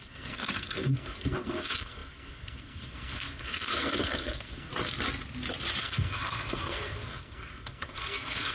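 Clear plastic LP outer sleeve crinkling and rustling in uneven bursts, with several sharp crackles, as the record jacket is handled and slid out of it.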